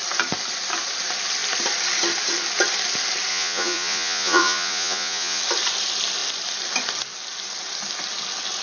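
Marinated mutton pieces sizzling and frying in oil in a pot, with scattered light clicks from stirring. The sizzle steps down a little in loudness about three-quarters of the way through.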